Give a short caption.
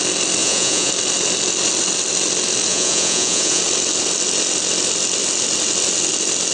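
xTool MetalFab 1200-watt laser welder running one continuous weld bead on a steel car panel.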